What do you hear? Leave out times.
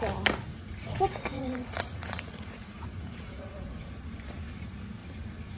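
A child's short vocal sounds, a few times, with the crinkle of a foil-lined paper packet being torn open and small plastic pieces clicking on a hard countertop.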